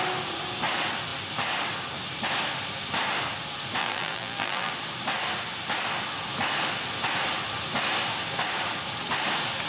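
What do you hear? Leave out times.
Steam locomotive chuffing and hissing.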